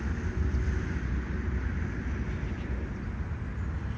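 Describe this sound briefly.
Gusty wind buffeting the microphone over the low, steady rumble of a distant Airbus A380 on approach.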